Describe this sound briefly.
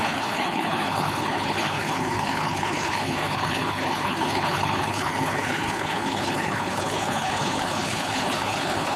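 Diesel engines of a JCB 3DX backhoe loader and a Mahindra tractor running steadily.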